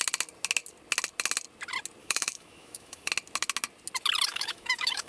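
Fast-forwarded tapping with a mallet to work a seized cylinder barrel off a Volkswagen 25 hp air-cooled engine. It comes through faint, as short clusters of quick clicks every half second or so, with chirpy sped-up squeaks near the end.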